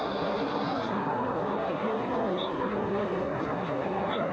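Boeing 737-800 on final approach with landing gear down, its CFM56-7B jet engines making a steady roar. A high thin whine over the roar stops about a second in.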